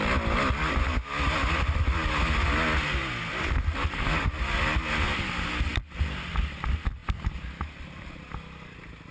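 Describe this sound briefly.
Motocross dirt bike engine heard from the rider's helmet, revving up and dropping back again and again as he rides the track.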